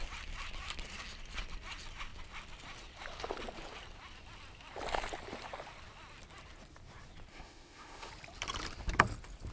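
Water lapping and gurgling against the hull of a bass boat, with scattered clicks and knocks of a baitcasting rod and reel being worked; the sharpest knock comes about eight and a half seconds in.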